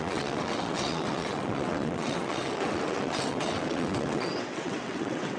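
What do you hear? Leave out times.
Freight train cars rolling past, wheels clicking over rail joints with some wheel squeal.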